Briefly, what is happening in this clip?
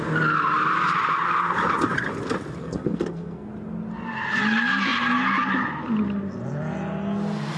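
Several rally cars in turn being driven hard around a tight tarmac course, engines revving up and dropping back through gear changes, with repeated bouts of tyre squeal as the cars slide through the corners.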